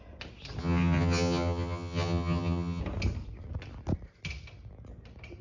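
Sliding glass patio door rolling open along its track: a rumbling slide of about two and a half seconds, with a few clicks around it and a sharp knock a little after.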